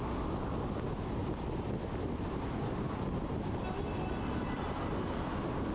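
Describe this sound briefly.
Steady low rumble of a car travelling at speed on a motorway: tyre, road and wind noise with no clear changes.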